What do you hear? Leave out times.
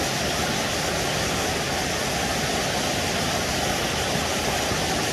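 Steady, even rushing of flowing stream water, unchanging throughout.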